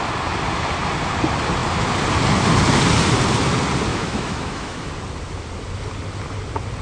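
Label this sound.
sea waves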